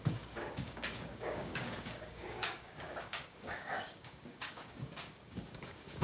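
Light knocks and rustling from a large dog nosing about at a wooden cabinet, with one sharp knock near the end.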